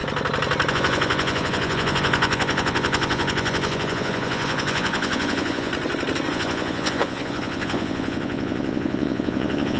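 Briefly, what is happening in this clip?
Two-wheel walking tractor (power tiller) with its single-cylinder diesel engine chugging steadily as it pulls a loaded trailer.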